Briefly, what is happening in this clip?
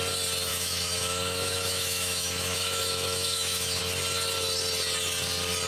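Backpack brush cutter engine running steadily while its cutting head mows through thick, tall grass. The pitch wavers slightly as the load changes.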